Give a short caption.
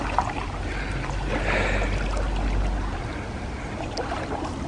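Canoe paddles dipping into and pulling through calm lake water, with repeated splashes and drips from the strokes.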